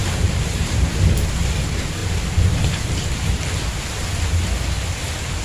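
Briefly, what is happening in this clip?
Steady rain falling on a tiled courtyard, an even hiss of drops.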